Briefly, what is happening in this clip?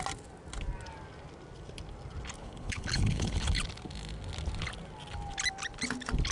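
Scattered light clicks, taps and rubbing as a motorcycle seat is set back in place and checked for fit, with a few faint short squeaks.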